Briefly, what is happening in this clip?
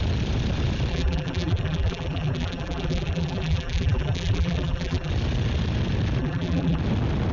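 Boeing Stearman biplane's radial engine and propeller running steadily in flight, close up from the open cockpit.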